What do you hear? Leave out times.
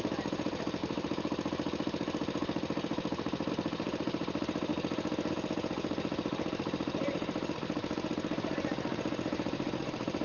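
Air-cooled single-cylinder motorcycle engine idling steadily with a very loud, rough noise, the sign of a mechanical fault.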